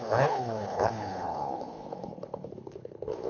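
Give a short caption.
Two-stroke chainsaw with a long bar bucking small logs.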